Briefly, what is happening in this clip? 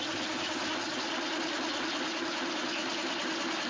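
Multi-spindle drilling machine running, its several drills cutting into a metal plate at once: a steady mechanical hum with a broad hiss of cutting noise over it.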